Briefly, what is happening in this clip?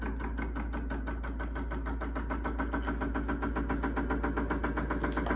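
Battery-powered motor of a KiwiCo cardboard spin-art machine spinning its paper-covered wheel, with a fast, even rattle.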